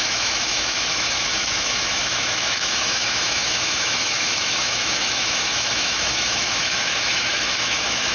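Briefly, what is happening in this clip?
Marinated pork slices sizzling steadily in hot oil in a frying pan, with an occasional faint click.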